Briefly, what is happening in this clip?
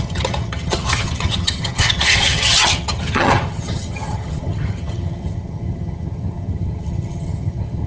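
Hands handling and opening a perfume box and taking the bottle out.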